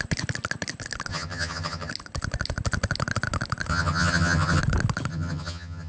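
Layered ASMR mouth sounds: a dense, rapid run of wet tongue and lip clicks close to the microphone, many per second, swelling about three and a half seconds in and thinning out near the end.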